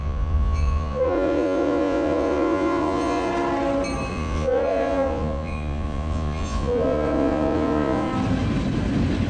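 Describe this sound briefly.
Norfolk Southern diesel locomotive's air horn sounding.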